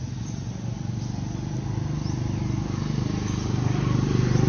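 A motor vehicle's engine running steadily, growing louder from about two seconds in, with faint high chirps over it.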